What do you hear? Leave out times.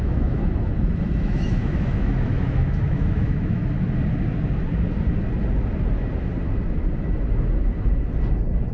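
Steady, loud low rumble of a 500 series Shinkansen bullet train running, heard from inside the car.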